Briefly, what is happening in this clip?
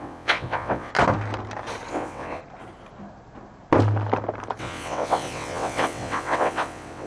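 Full aluminium drink cans bursting under a car tyre: sharp pops and crunches.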